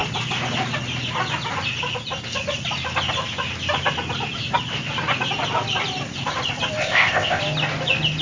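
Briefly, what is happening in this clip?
Chickens clucking now and then over a dense, high-pitched chirring that runs throughout.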